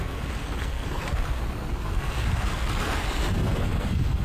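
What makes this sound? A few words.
sea waves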